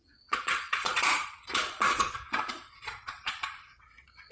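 Irregular light clicks and taps as a motherboard and a PCI LAN card are handled, the circuit boards knocking against fingers and each other.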